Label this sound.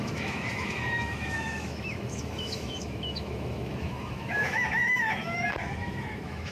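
rooster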